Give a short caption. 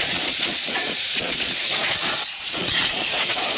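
Compressed air hissing out of an air-hose nozzle as it blasts sand off an air-cooled VW engine, the sound rising and falling as the jet plays over the engine.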